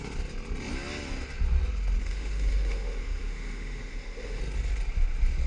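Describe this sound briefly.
Two-stroke Sherco SE-R 250 trail bike engine idling, with several short bursts of throttle, and other dirt bikes running close by.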